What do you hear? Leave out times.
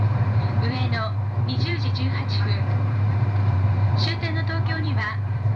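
Steady low rumble of a 200 series Shinkansen train running, heard from inside the car, under a woman's announcement over the train's public-address system reading out stops and arrival times.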